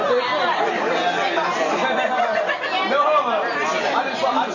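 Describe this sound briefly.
Many people talking at once in a crowded room: a dense babble of party chatter with no single voice standing out.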